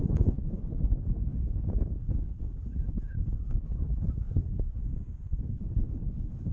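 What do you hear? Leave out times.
Wind buffeting the camera's microphone: a loud low rumble that rises and falls with the gusts.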